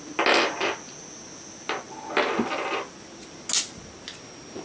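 Rummaging in a box of cosmetics: rustling packaging and light knocks as small nail polish bottles are picked out, with one sharp click about three-quarters of the way through.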